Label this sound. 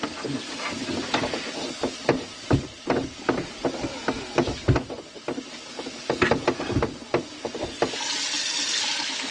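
sink faucet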